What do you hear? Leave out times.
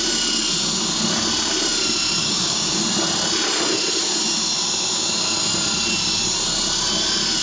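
Corded electric drill with a paddle mixer running steadily, crushing whole grapes into a pulpy mash in a plastic bucket. Its whine wavers slightly in pitch as the load shifts.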